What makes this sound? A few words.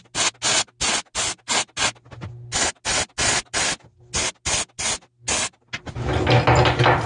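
MIG welder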